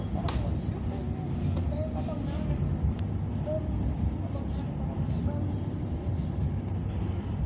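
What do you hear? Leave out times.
Steady low rumble of the Intercity+ EKr1 electric multiple unit running at speed, heard from inside the passenger car, with a few faint clicks from the wheels and car body.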